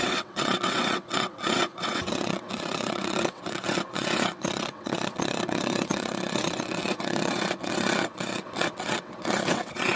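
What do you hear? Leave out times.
A hand chisel cutting a wooden blank spinning on a belt-driven woodturning lathe: a continuous rasping scrape, broken by many brief gaps as the tool's contact varies.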